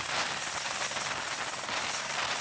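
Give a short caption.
Eurocopter AS355N Ecureuil 2 twin-turbine helicopter lifting off and flying: a steady high turbine whine over rotor noise throughout.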